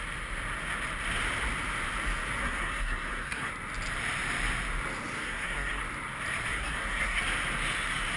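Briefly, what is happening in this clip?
Snowboard sliding and carving on packed snow: a steady scraping hiss, with wind buffeting the microphone.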